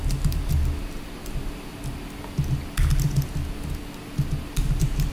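Typing on a computer keyboard: irregular runs of keystrokes with quick clusters of clicks and soft low thuds from the keys bottoming out, over a faint steady hum.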